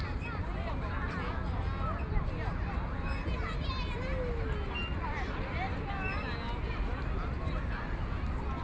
DaJia Riverside Park, Taipei City - Children play area
Children play area, Holiday, Sunny mild weather, Binaural recordings, Zoom H4n+ Soundman OKM II